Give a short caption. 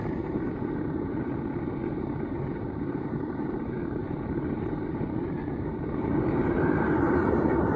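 Small electric blower forcing air into a charcoal-fired melting furnace.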